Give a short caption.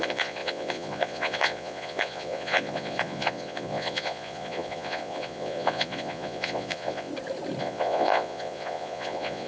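Underwater sound heard through an action camera's waterproof housing.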